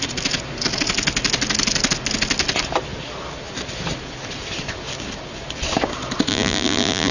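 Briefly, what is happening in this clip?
A felting needle stabbing again and again into a wool felt piece, making rapid, crisp little crunching ticks.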